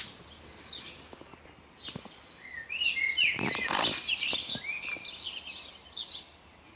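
Garden birds chirping and calling repeatedly in short high notes and glides, with a short loud scuffling noise about three and a half seconds in.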